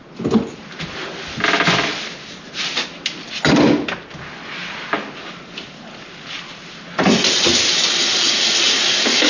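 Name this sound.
faucet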